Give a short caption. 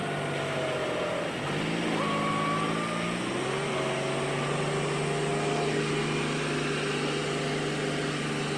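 John Deere 5055 E tractor's three-cylinder diesel engine working hard under load, pulling a loaded trolley through deep mud. Its pitch sags and picks back up a few times as the engine bogs and is pushed again.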